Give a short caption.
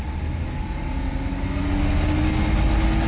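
BMW N52 straight-six engine being revved up gently off idle, its hum rising slowly in pitch and getting louder, heard from inside the cabin. The engine idles rough with a misfire that the mechanic traces to a vacuum leak.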